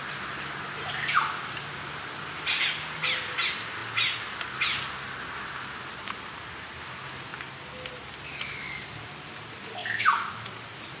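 Amazon rainforest daytime ambience: a steady high-pitched insect drone with birds calling over it. A loud call sweeps downward twice, there is a quick run of about five short sharp notes, and down-slurred whistles come in pairs.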